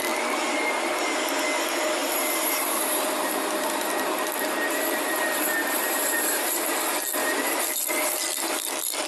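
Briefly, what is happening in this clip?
Upright vacuum cleaner running over carpet: a steady motor whine and airflow.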